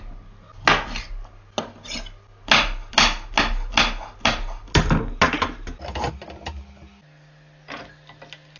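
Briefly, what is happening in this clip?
A kitchen knife chopping vegetables on a wooden cutting board.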